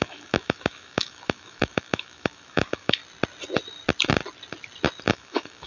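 Close-miked eating sounds of a person eating rice and dal by hand: wet chewing and lip smacks, heard as a run of sharp, irregular clicks a few per second.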